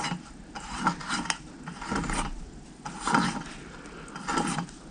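Yamaha RD50 two-stroke engine turned over by hand with its aluminium cylinder just fitted: the piston and rings slide in the bore with a faint rubbing, rasping sound in slow strokes about once a second. It is a check that the piston moves freely and the rings don't snag on the ports, and it turns over without catching.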